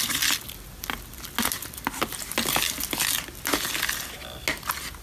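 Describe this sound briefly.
Homemade slime being mixed, giving irregular sticky clicks, snaps and crackles.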